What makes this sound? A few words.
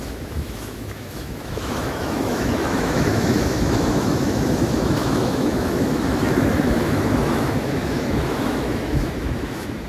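ocean surf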